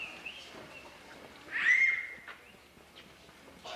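A young child's high-pitched squeal about two seconds in, preceded by shorter high-pitched calls at the start, over low room noise.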